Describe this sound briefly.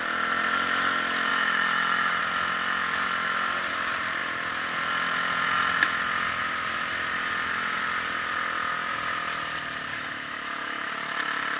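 Vehicle engine running steadily at low speed, its note rising and falling gently.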